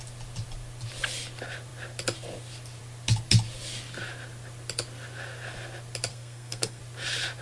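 Computer keyboard key presses and mouse clicks, scattered single clicks with two louder knocks close together a little under three and a half seconds in, over a steady low hum.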